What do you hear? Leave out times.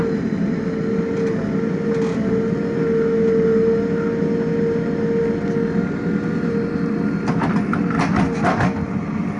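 JCB 3DX backhoe loader's diesel engine running steadily as the backhoe digs a trench, with a steady whine over the engine and several clanks from the bucket and arm.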